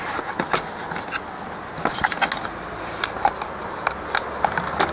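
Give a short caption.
Irregular sharp clicks and taps from a handheld camera being moved, over a steady low background rumble.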